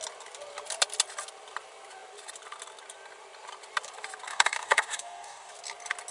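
Scattered light clicks and clinks of particleboard cabinet panels and small metal fittings being handled during flat-pack assembly, with a cluster about half a second in and another around four and a half seconds in.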